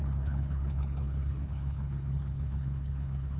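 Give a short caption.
Dump truck's diesel engine running steadily while its tipper bed is raised to dump a load of soil.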